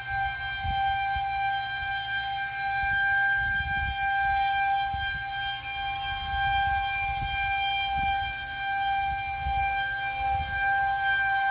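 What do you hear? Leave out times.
Federal Signal 2001-130 outdoor warning siren sounding a steady tornado-warning tone, one held pitch that swells and fades as the rotating siren head turns.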